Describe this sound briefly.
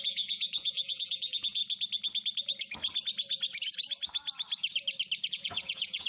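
Lovebird singing its long 'ngekek' chatter: a high-pitched, very rapid run of chattering notes with no break, wavering slightly in pitch.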